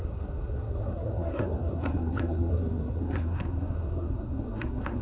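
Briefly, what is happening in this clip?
Airbus A400M Atlas in flight at a distance.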